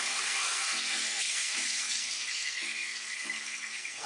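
Bathroom sink tap running steadily while a face is washed with handfuls of water to rinse off a face mask.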